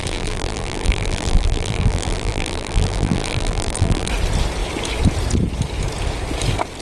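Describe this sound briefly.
Wind rushing over the microphone of a bicycle-mounted camera, with a low rumble from the ride along an asphalt path.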